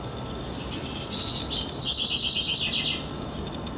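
House wren singing: one fast run of rapidly repeated high notes, about two seconds long, starting a little past a second in.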